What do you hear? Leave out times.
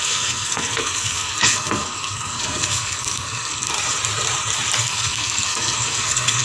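Ground meat with diced carrot, tomato and onion sizzling in a nonstick frying pan. A wooden spatula stirs it and knocks against the pan now and then.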